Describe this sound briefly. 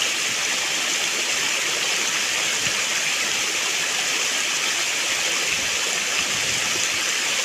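Small mountain stream flowing and splashing over rocks in a low cascade, a steady even rush of water.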